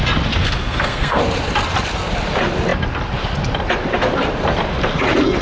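Steady low rumble of a fishing boat's engines and wind on the microphone, with scattered clicks and knocks.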